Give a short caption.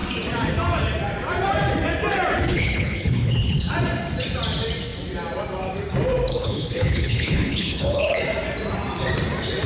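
Basketball game sounds in a large gymnasium: a ball bouncing on the wooden court amid indistinct shouting and chatter from players and spectators, all echoing in the hall.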